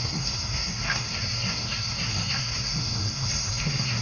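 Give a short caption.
Forest insect chorus: a steady high-pitched drone.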